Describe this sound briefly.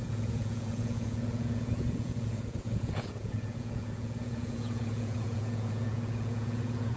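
A steady low engine hum that holds the same pitch throughout.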